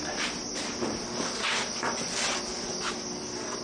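Light handling noises of hands and measuring tools on a foam surfboard blank: a few brief scrapes and taps, over a steady high-pitched hiss.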